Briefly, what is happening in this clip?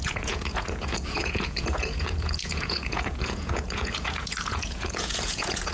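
Close-miked eating sounds: a person chewing and crunching soy-marinated raw shrimp with rice wrapped in roasted laver, with many small wet mouth clicks and smacks throughout.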